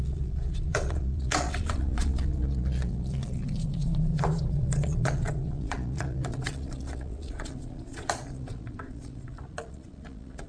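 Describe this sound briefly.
Hands working plastic and metal motorcycle parts and wiring: scattered clicks, taps and light clatter as the wires are fed up through the tail section.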